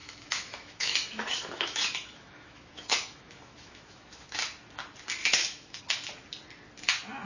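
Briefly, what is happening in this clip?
Cooked king crab shell cracking and snapping as the legs are cut with kitchen shears and broken apart by hand: irregular sharp cracks and clicks throughout.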